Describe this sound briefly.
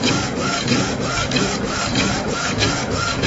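Inkjet printer's print-head carriage shuttling back and forth while printing: a steady mechanical run with a rapid, even clicking and a low hum.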